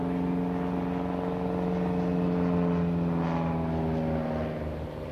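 1941 Piper J-3 Cub's engine and propeller droning overhead as the plane loops. The drone swells toward the middle and then sags slowly in pitch over the last couple of seconds.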